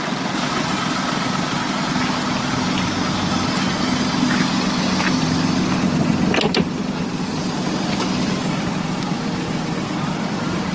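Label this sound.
car door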